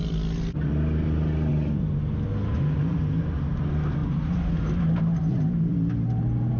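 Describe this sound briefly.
Six-cylinder enduro race car's engine running hard, heard from inside the cabin, its pitch climbing several times as it accelerates, with tires skidding and squealing.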